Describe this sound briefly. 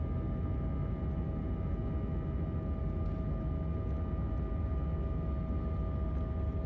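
Airbus A320 cabin noise on the takeoff roll, heard from a window seat over the wing: the jet engines at takeoff thrust give a steady whine over a heavy low rumble.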